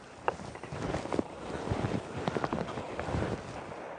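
Wind buffeting an outdoor microphone, with a few faint clicks and rustles.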